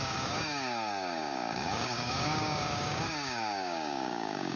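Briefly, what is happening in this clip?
Stihl 038 two-stroke chainsaw ripping a log lengthwise into planks, its engine revving up and down over and over as the bar works through the wood.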